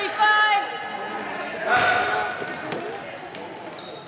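A basketball being dribbled on a hardwood gym floor during a game. Spectators' shouts and drawn-out calls echo through the gym just after the start and again about two seconds in, and these are the loudest sounds.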